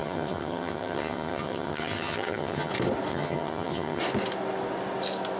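Light clicks, knocks and scrapes of a soldering iron tip working on the solder joints of a circuit board while the board is handled, the loudest knock about three seconds in, over a faint steady hum.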